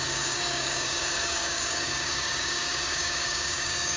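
Electric drill running at full speed with a cut-off wheel fitted, grinding steadily through the trunk of a tree: a constant whine over a hiss.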